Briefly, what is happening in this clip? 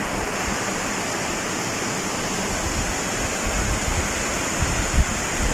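Waterfall and stream water rushing over rock, a steady, even hiss.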